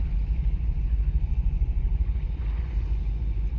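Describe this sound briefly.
Steady low engine rumble with wind and water noise, as heard from a boat on the harbour.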